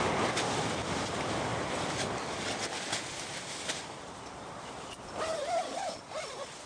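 Steady rushing noise of wind and surf, with a brief wavering tone about five and a half seconds in.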